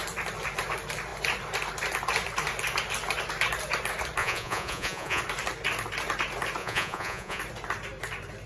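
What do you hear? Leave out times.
Audience applauding, many hands clapping at once.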